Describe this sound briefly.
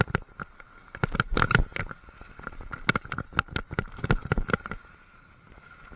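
Enduro mountain bike rattling and clattering over rock: a dense, irregular run of sharp knocks from the tyres, chain and frame hitting the stone, in loud bunches over rough sections, under a steady high hum.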